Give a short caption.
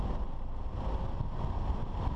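A BMW F10 5 Series sedan driven hard on a race track, heard from inside the cabin: steady engine, tyre and wind rumble, with the engine note rising in pitch several times as it accelerates.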